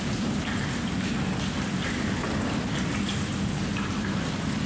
Pflügerstrasse 55, rain, regen, lluvia
regen, rain, lluvia